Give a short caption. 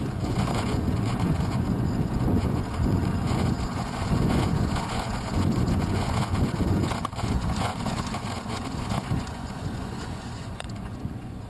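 Steady wind and road rumble on a handlebar-mounted GoPro Hero 2 as the bicycle rolls along, with occasional knocks and rattles over bumps in the pavement.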